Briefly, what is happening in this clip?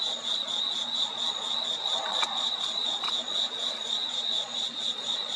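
A night chorus of crickets, a steady high trill pulsing fast without a break, over a faint steady low hum.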